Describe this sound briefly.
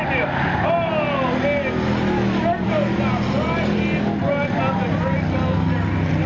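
Several race car engines running laps on an oval track, their pitch rising and falling over and over as they go by.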